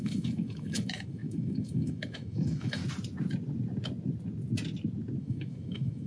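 Alaskan Malamute chewing a sausage: faint, irregular clicks and snaps of its jaws and teeth.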